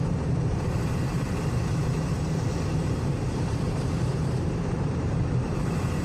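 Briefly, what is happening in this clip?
Steady cabin noise of an Audi A6 2.0 TDI ultra holding about 250 km/h: wind and tyre rush over a low drone from the four-cylinder diesel, level and unchanging in pitch throughout.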